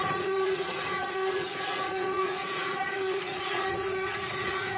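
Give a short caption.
Wooden ox cart (carro de boi) singing.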